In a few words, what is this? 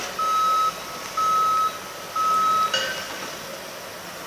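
reversing alarm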